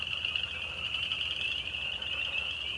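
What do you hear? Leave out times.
A dense chorus of frogs calling, their high peeping calls merging into one steady, shrill, pulsing drone.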